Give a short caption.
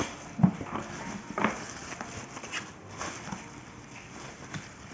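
Black bubble-wrap packaging crinkling and rustling as hands pull it open, in irregular crackles.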